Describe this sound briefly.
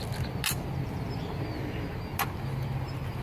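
Steady outdoor background hum with birds chirping now and then, and a scattering of short, sharp clicks or taps from the work.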